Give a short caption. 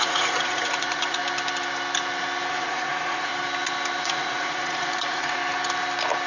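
A steady machine hum with several pitched tones runs throughout.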